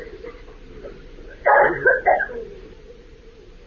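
A short, loud vocal sound from a person, like a cough or throat clearing, about one and a half seconds in. It sits over the faint steady hiss and hum of the old recording.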